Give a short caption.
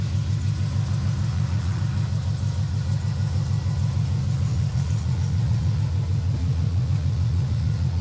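2000 Chevrolet Camaro Z28's 5.7-litre (350 ci) LS1 V8, fitted with Hooker headers and Borla mufflers, idling with a steady, even low exhaust rumble.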